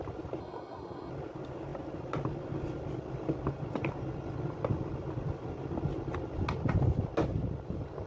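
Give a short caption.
Irregular clicks and knocks of plastic and metal parts of a Makita UC4551A electric chainsaw being handled and fitted by hand, over a steady low hum.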